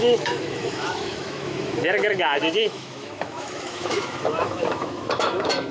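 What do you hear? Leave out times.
Metal tools and parts clinking and clicking during hands-on work on a scooter's engine.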